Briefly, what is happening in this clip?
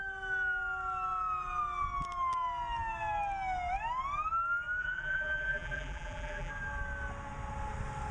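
Emergency vehicle sirens wailing, several at once.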